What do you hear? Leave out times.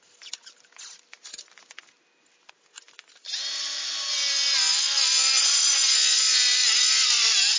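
Clicks and metal rattles as a new 7-1/4-inch, 60-tooth blade is fitted to a circular saw and its arbor bolt tightened with a wrench.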